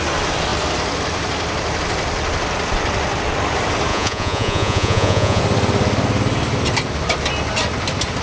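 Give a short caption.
Steady road traffic noise with vehicle engines running.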